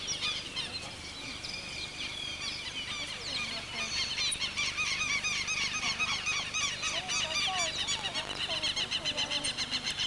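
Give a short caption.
Domestic geese honking and calling over dense, high chirping.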